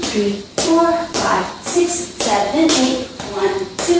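A woman counting dance steps aloud, with sharp taps and scuffs of boots stepping on a tile floor between the counts.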